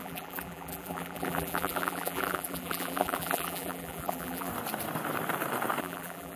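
Skateboard rolling fast down a paved trail, the wheels giving a constant rough rumble broken by irregular clicks and clacks over bumps and leaves.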